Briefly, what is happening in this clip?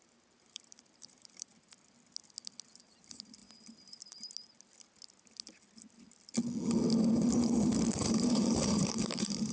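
Riding noise of a bicycle, heard through a camera mounted low on the bike.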